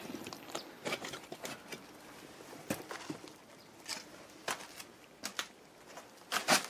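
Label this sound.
footsteps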